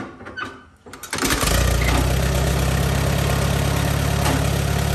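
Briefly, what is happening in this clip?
1944 Allis-Chalmers B four-cylinder engine being restarted.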